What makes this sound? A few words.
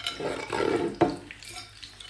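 frying pan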